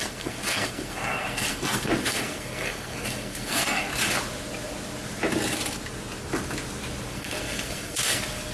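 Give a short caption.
Metal spoon scraping over crisp toasted bread while spreading sauce and cream cheese.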